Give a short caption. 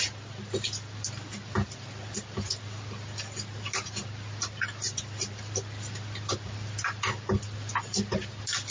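Clear slime squeezed and stretched by hand, giving irregular wet clicks and pops.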